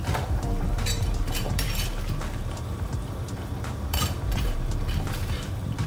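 A metal ladle stirring water spinach in an aluminium pot, knocking and clinking against the pot several times over a low steady rumble.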